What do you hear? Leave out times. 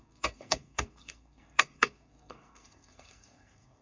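Sharp, hollow knocks of bamboo being struck while slats and a bamboo post are worked into a woven fence panel.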